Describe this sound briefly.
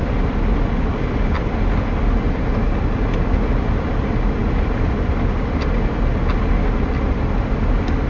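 Steady low hum of a Porsche Cayenne Turbo's cabin with the engine running, with a few faint clicks of head-unit buttons being pressed. No sound comes from the radio, whose PCM head unit has lost its volume.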